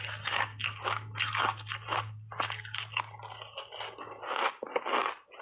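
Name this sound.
ice chewing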